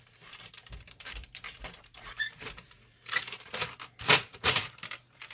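Plastic clicks and knocks of a laser printer's top cover and its latches being unclipped and worked loose by hand: a few light clicks, then several louder sharp knocks in the second half.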